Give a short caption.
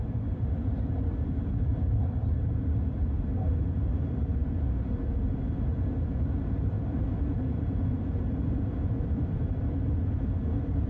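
Cab noise of a Bombardier Traxx BR186 electric locomotive hauling a freight train: a steady low rumble of running along the track.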